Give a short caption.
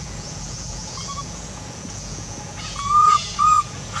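Infant long-tailed macaque giving short, high coo calls, the cries of a baby wanting its mother: two faint ones early.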